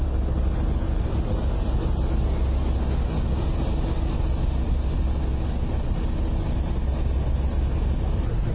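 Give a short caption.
Large passenger ferry underway, heard from its open deck: a steady low rumble with heavy wind noise on the microphone.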